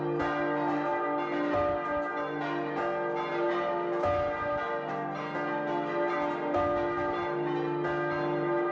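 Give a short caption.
A full peal of large church bells swinging together, heard close up from inside the belfry. Their strikes overlap into a loud, continuous ringing with many pitches sounding at once.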